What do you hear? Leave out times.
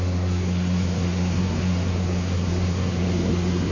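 Turbocharged six-cylinder engine and propeller of a 1979 Mooney M20K, a steady drone heard inside the cabin at high power for takeoff and climb.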